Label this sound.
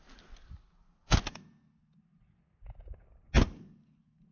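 shotgun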